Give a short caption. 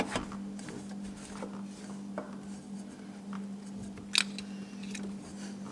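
Metal intake elbow being test-fitted by hand at the turbo inlet, with a few short sharp clinks and knocks as it is pushed and turned against the engine parts.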